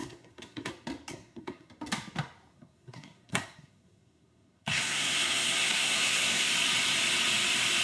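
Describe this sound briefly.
Scattered clicks and plastic knocks as a food processor's bowl and lid are handled and fitted.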